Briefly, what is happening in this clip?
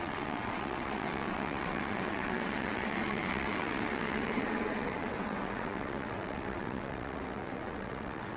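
WAP-5 electric locomotive and its Shatabdi coaches rolling slowly past along a platform.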